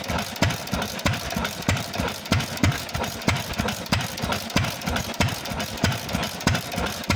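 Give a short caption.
Vintage hopper-cooled stationary engine running at low speed, a rapid, even clatter of valve gear and ignition clicks.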